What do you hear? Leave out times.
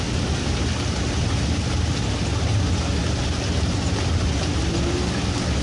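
Small hail falling steadily, a continuous hiss of pellets with faint scattered ticks as they strike the deck and surroundings.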